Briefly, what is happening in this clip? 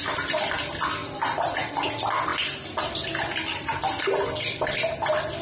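Running water splashing and bubbling steadily, close to the microphone.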